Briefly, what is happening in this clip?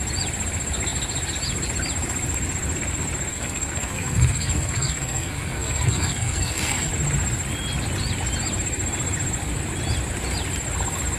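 Rural outdoor ambience: a steady high-pitched insect drone.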